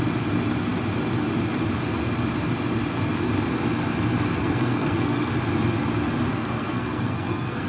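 VEVOR 8 kW diesel air heater running after ignition: a steady, low rushing of its combustion-air fan and burner. Over it comes a quick, regular ticking from the fuel dosing pump.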